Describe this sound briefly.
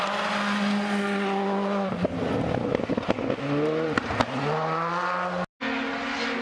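Rally cars driving flat out on a gravel stage, one after another: each engine revs high, drops and climbs again through gear changes and lifts for corners. The sound breaks off abruptly several times as one car's pass gives way to the next.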